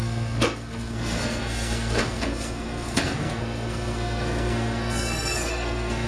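Shizuoka Railway 1000-series electric train standing at a station platform: a steady low hum from its onboard equipment, with a few sharp knocks in the first three seconds or so.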